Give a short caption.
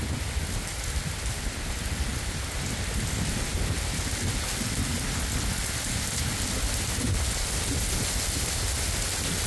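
Heavy rain pouring onto a wet asphalt road during a thunderstorm, with a low rumble of thunder underneath.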